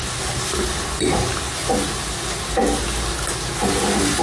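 A metal fork clicking and scraping against a plate, several light separate strikes, the sharpest about a second in, with quiet chewing between.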